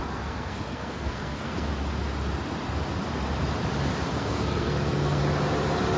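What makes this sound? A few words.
traffic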